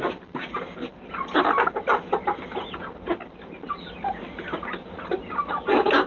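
Hens clucking and making short calls, with louder bursts about one and a half seconds in and near the end, and a sharp tap about one and a half seconds in.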